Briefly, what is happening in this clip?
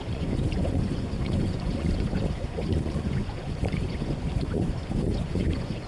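Wind buffeting the microphone and water rushing along the hull of a Hobie Adventure Island sail kayak under sail.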